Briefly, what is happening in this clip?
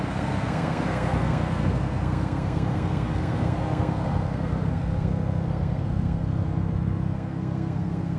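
Several Mazda RX-7 FD3S cars with twin-rotor rotary engines rolling slowly past at low revs, their exhausts making a steady low running sound.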